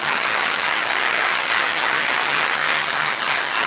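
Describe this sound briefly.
Audience applauding.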